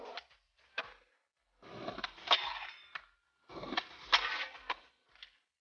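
Skateboard sounds: three short bursts of wheels rolling on hard ground, each with sharp clacks and knocks, separated by silence.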